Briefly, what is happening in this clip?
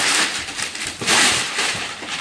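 Wrapping paper being torn and crumpled off a gift box.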